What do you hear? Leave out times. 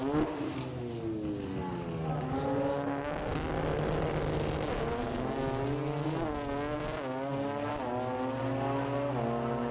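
Toyota Starlet drag cars making hard passes down the strip, one after another. Their engines rev up in repeated rising sweeps, dropping back at each gear shift and climbing again.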